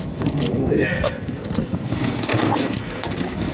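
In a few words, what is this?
water splash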